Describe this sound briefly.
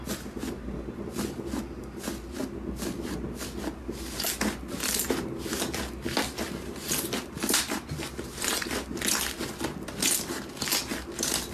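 Hands pressing and poking a thick white fluffy slime, giving a quick run of crisp crackling pops.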